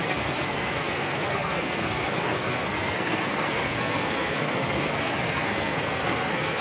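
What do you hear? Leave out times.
Mountain stream rushing and splashing down a steep rocky cascade of white water, a steady even rush.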